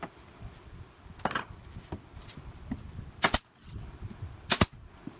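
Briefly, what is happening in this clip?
Pneumatic nail gun firing single shots into the pallet pine boards as the panels are fastened.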